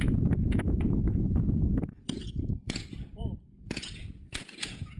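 Camera being handled and turned, a loud rumble with quick knocks for about two seconds that then drops away. After it, a few sharp, short clicks.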